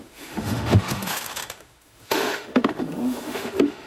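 A metal scoop scraping into pelleted goat feed in a plastic barrel and tipping the pellets into a plastic feed pan, with sharp clicks and a pouring rattle of pellets.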